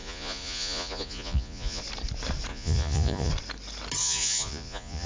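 Close-miked chewing of a mouthful of canned sweet corn, then a metal fork scraping and clinking on a metal serving tray as kernels are scooped up, about four seconds in.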